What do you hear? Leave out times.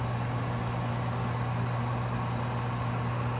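Metal lathe running at a high spindle speed with a fly cutter spinning in the chuck: a steady motor and drive hum with a fixed whine on top. The fly cutter is taking a very light cut.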